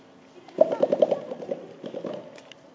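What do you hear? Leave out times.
Western lowland gorilla chest-beating.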